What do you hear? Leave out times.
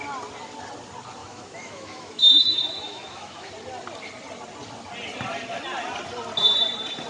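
Players and spectators calling out during a basketball game.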